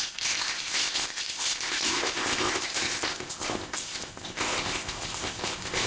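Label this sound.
packaging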